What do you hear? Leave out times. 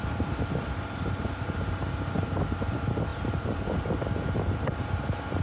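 Wind buffeting the microphone over a steady low rumble, with a thin steady whine above it.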